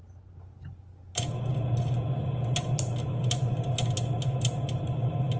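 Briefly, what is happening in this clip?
Coffee beans cracking as they roast in an air fryer: sharp, irregular pops over the steady hum of the fryer's fan.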